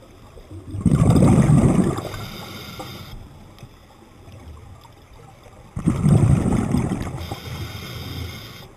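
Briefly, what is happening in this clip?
Scuba diver breathing through a regulator underwater.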